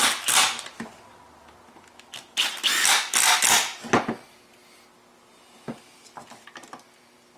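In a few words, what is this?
cordless drill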